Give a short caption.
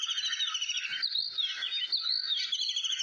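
Kingfisher calls: quick runs of short, harsh, repeated notes, each dropping slightly in pitch. The runs overlap almost without pause, with a few brief dips.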